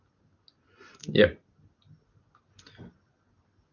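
A couple of short, sharp clicks, one just before a spoken 'yeah' and one about a second and a half later, over otherwise quiet room tone.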